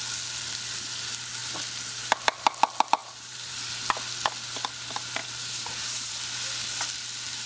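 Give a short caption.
Diced onions going into hot oil in a cast-iron Dutch oven.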